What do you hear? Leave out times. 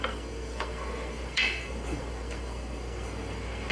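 A wooden spoon knocking and scraping against the stainless steel inner pot of an Instant Pot while stirring cooked rice: a few separate knocks.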